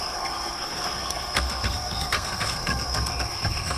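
Insects droning steadily at a high pitch, with light clicks and taps of handling from about one and a half seconds in.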